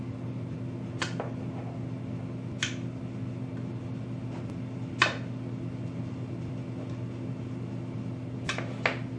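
Five sharp clicks of hard styrene plastic model-kit parts being trimmed and handled: the loudest a little past halfway, and two in quick succession near the end. A steady low hum runs underneath.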